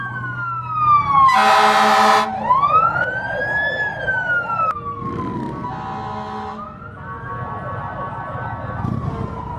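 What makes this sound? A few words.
fire engine siren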